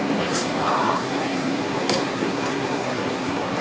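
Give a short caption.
Steady room noise with faint voices in the background and three light clinks spread through.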